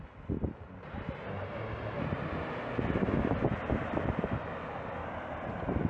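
Off-road 4x4 driving into and through a muddy water pit: its engine runs under the sound of water and mud splashing, which swells from about a second in and is loudest in the middle. Wind buffets the microphone.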